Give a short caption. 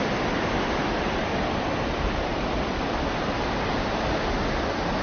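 Steady wash of sea surf on the beach, with some wind.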